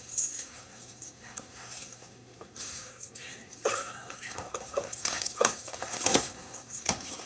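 Dogs wearing new dog boots stepping and shuffling on a tile floor, the boots giving a run of irregular taps and scuffs, with a few short dog whimpers.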